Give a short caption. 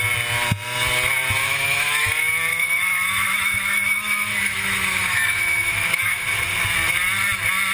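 Racing kart engine heard from on board.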